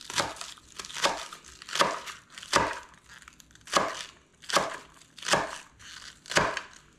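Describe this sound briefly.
Chef's knife chopping green onions on a plastic cutting board.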